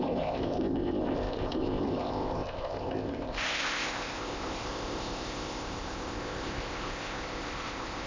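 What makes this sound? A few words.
sea waves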